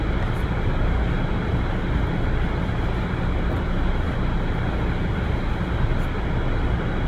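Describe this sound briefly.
Steady background noise with a low rumble, even in level throughout, and no speech.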